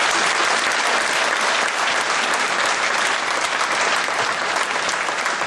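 Audience applauding, loudest at first and easing off slightly.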